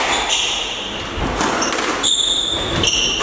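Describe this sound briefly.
Squash rally: repeated sharp smacks of the ball off rackets and court walls, with several short high squeaks of shoes on the wooden court floor and a murmur of spectators.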